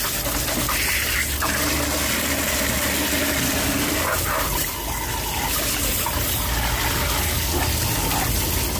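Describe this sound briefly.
Water from a garden hose pouring and splashing into a plastic tub while aquarium parts are rinsed under the stream.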